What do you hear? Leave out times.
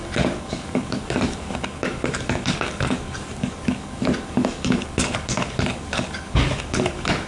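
Metal spoon stirring flour into a thick syrup mix in a plastic tub: a quick, irregular run of light taps and clicks as the spoon knocks against the tub's sides and bottom.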